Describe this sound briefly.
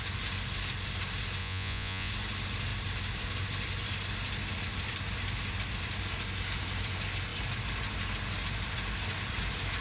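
Diesel engines of a sugarcane harvester and the tractor hauling its cane wagon, running steadily as they work: a deep, even hum with hiss above it, growing slightly louder over the stretch.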